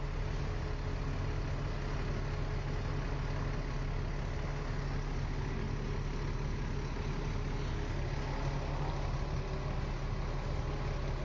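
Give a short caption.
Open-top double-decker bus running, its engine a steady low hum under the continuous noise of surrounding city traffic, heard from the open upper deck.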